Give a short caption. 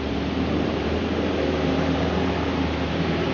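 Street traffic.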